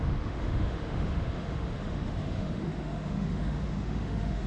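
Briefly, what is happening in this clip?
Road traffic on a nearby road: a steady rumble.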